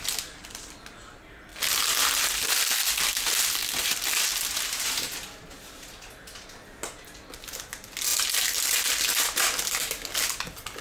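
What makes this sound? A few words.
foil wrapper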